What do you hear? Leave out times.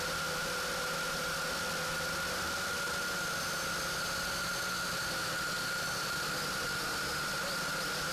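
Ares Shadow 240 drone's motors and propellers buzzing steadily and loudly through its onboard camera's microphone, with a whine whose pitch drifts slowly up and down as the throttle changes.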